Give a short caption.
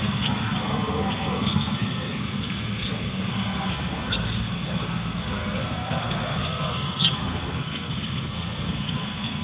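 Young chicks peeping: many short, high chirps scattered throughout, a few of them louder, over a steady low background hum.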